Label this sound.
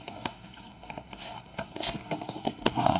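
cardboard box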